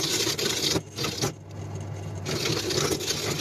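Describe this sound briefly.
Power woodworking machine running with its motor humming steadily while the tool scrapes and cuts into wood.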